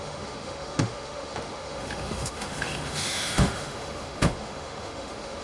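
A car idling to a stop, with four sharp knocks of its doors spread over a few seconds. The loudest knock comes about three and a half seconds in, just after a short hiss.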